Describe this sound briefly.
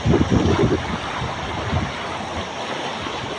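Canal water rushing steadily past below a footbridge.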